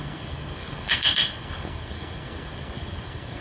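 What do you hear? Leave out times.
Handling of a hand-held eyeshadow palette.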